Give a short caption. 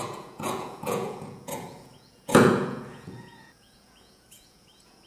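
Large tailoring scissors cutting through fabric.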